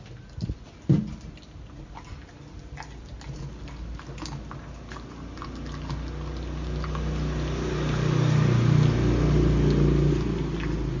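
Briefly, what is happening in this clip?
Puppy gnawing and crunching frozen raw chicken bones: a run of small wet clicks and crunches.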